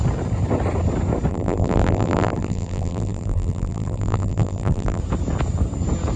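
Wind buffeting the microphone on the deck of a fast-moving boat, over the steady rumble of its engines and the rush of the wake churning along the hull.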